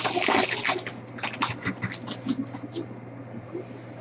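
Foil trading-card pack wrapper crinkling as it is torn open, loudest in the first second. A run of lighter crackles and clicks follows as the cards and wrapper are handled.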